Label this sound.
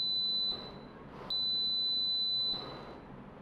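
buzzer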